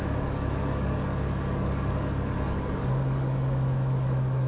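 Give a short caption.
Engine drone and road noise of a 2000 Ford F350's 7.3L turbo diesel cruising at highway speed, heard from inside the cab.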